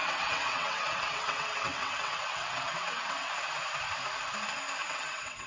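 Two 64 mm flat-burr electric coffee grinders (HB64 V2 and V3 with SSP burrs) grinding coffee beans at the same time. The loud, steady grinding noise starts suddenly and tails off near the end as the grinding finishes.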